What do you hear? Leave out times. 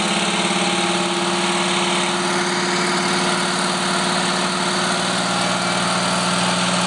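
Detroit Diesel 6V92 two-stroke V6 diesel in a Flxible Metro transit bus, revved and held at raised engine speed.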